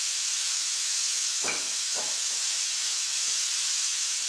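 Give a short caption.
Chicken thighs sizzling steadily in bacon fat in a stainless steel frying pan as they sauté.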